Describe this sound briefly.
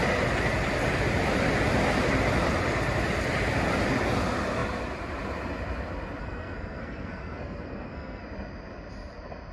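Keikyu Main Line electric train passing through a station without stopping.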